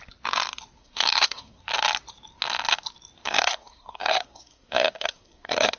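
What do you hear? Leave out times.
Close-miked chewing of a mouthful of flying fish roe (tobiko).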